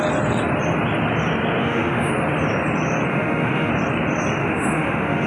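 Steady outdoor background hiss, with faint scattered high chirps of crickets.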